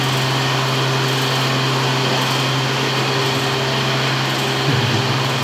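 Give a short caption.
Electric pedestal fan running: a steady low motor hum with constant airy hiss.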